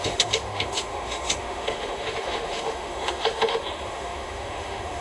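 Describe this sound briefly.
A peregrine falcon's feet moving over nestbox gravel and metal grating: one sharp knock.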